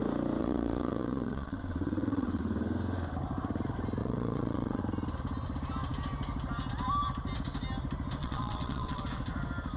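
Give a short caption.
Yamaha TT-R230 dirt bike's single-cylinder four-stroke engine, revving up and down as the bike climbs out of a rut.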